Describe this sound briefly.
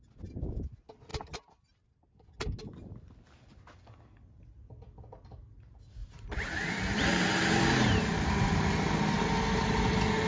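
A few sharp clicks from a centre punch marking the steel sill panel.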